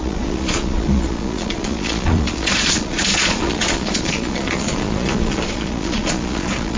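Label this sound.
clothing rustle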